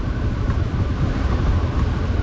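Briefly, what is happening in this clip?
A motorcycle running steadily at road speed, heard from the rider's own bike, with a heavy low rumble of wind and engine on the microphone.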